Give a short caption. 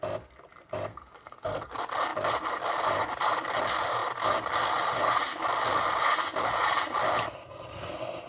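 Nespresso Lattissima Pro capsule machine at work.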